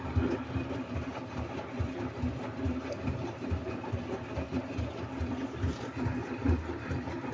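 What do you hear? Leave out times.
LG front-loading washing machine in its rinse: the drum turning with a steady motor hum while foamy water and laundry slosh and splash inside, a rapid uneven churning.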